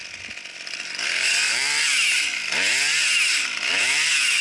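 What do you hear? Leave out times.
Husqvarna T540 XP two-stroke top-handle chainsaw running at full throttle.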